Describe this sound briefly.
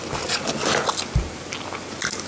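A person biting and chewing a piece of pizza close to the microphone.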